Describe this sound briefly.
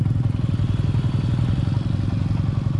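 Small motorcycle engine running steadily at low riding speed, with a rapid, even firing pulse.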